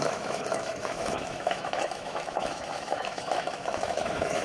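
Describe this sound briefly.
Sausages frying in a hot pan: a steady sizzle with many small crackles and pops.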